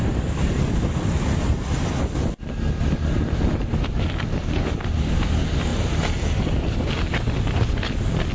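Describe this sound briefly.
Heavy wind rumble on the microphone of a moving motorcycle.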